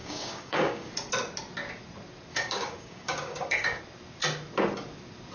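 Metal-on-metal clicks and clinks as a homemade flat 17 mm wrench is fitted onto a jam nut on a steel bolt and worked. The clicks come irregularly, about a dozen in all.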